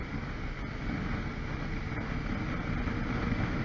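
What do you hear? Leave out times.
Riding motorcycle heard from the bike itself: steady wind noise on the microphone over the engine and road noise.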